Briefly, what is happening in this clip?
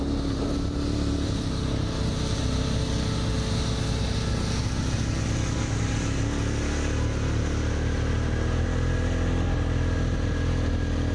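John Deere 7530 tractor's six-cylinder diesel running steadily under load while driving its Lely Splendimo disc mowers through cut grass.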